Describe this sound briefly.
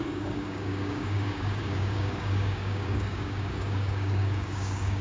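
A steady low mechanical hum, like a motor running.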